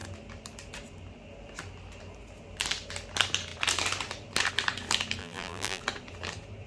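Plastic packaging pouch for a hammer protection pad being handled and opened: crinkling, with a few light crackles at first, then a dense run of crinkling from about three seconds in until shortly before the end.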